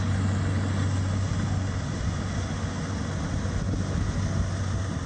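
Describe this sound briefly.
Kubota rice combine harvester running steadily as it cuts rice, its engine a constant hum.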